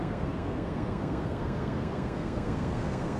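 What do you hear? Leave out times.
Ocean surf breaking and washing up the beach, a steady rush.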